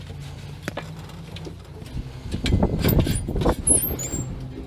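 Irregular knocks, bumps and rustling of body and clothing against a Legend race car's cockpit as the driver moves about to climb out, bunched together about two to four seconds in, over a steady low engine hum.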